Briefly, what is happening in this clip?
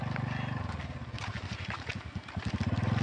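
A small engine running nearby with a steady low drone.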